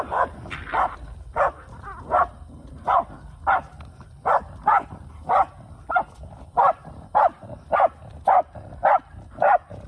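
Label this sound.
dog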